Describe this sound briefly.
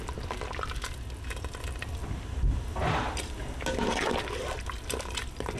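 A metal ladle stirring in a large enamel stockpot of squirrel stew broth, scraping and clinking against the pot with splashing liquid.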